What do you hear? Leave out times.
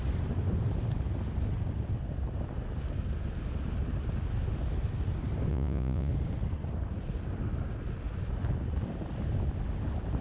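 Wind buffeting the microphone: a steady, heavy rumble and rush.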